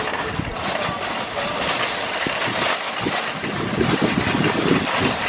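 A car driving: a steady rush of road and wind noise with a low engine rumble underneath.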